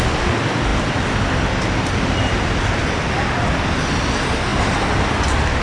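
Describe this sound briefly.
Street traffic noise.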